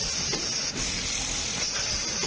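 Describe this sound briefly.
Automatic bottle screen-printing machine running.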